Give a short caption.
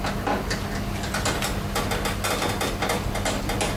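Screwdriver working the screws out of a photocopier's sheet-metal main board bracket: irregular small clicks and ticks of metal on metal, over a faint steady hum.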